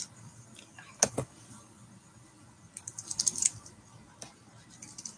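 Typing on a computer keyboard: scattered keystrokes, with a quick run of keys about three seconds in.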